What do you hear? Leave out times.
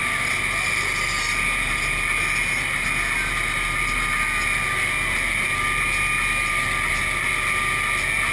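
Amphibious truck under way on a river: a steady mix of motor noise and water rushing and splashing along the hull, with a thin steady high tone running through it.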